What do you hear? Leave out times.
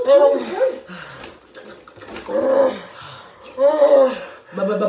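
Women's wordless pained vocal sounds: short groans and cries in bursts.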